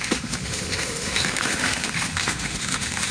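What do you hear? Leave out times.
Water trickling and dripping, with scattered small clicks and rattles, as the catch of fish and shells is emptied from a cylindrical bamboo cage trap into a woven basket.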